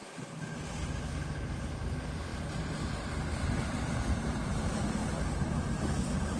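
Wind buffeting the microphone over the steady low rumble of boat engines, from a commercial fishing trawler and a small motorboat passing through the inlet.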